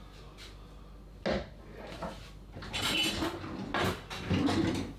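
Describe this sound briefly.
Metal kitchen utensils clattering and clinking as a hand whisk is put away and a spatula is taken from a drawer.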